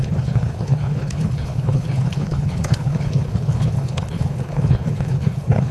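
Fire crackling: irregular sharp snaps and pops scattered over a steady low rumble.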